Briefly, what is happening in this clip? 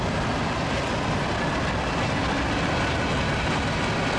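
CSX freight train's cars rolling past: a loud, steady noise of steel wheels on rail.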